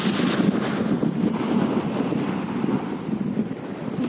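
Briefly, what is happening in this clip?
Small waves breaking and washing up a sandy shore, with wind buffeting the microphone.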